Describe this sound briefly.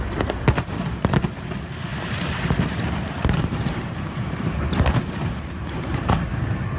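An aerial fireworks display: a constant low rumble of shell bursts and crackle.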